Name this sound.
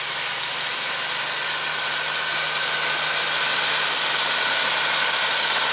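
tractor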